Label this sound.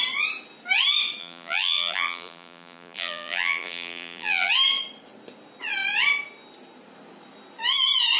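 parakeet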